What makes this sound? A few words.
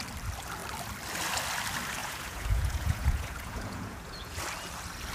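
waves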